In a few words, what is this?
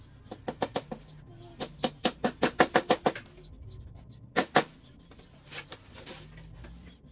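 wood knocking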